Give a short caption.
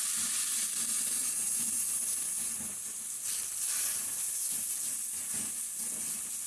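Chopped tomatoes and onion sizzling in olive oil in a stainless steel pot.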